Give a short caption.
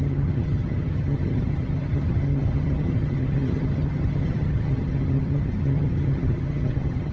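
Steady road and engine noise inside a moving car's cabin while cruising on a highway, mostly a low rumble.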